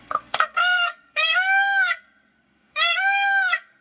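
Indian peafowl (peacock) calling loudly: a short call about half a second in, then two long calls, each rising and then falling in pitch.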